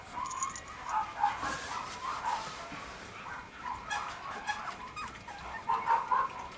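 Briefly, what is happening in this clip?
Puppy whimpering and yipping in short, high calls.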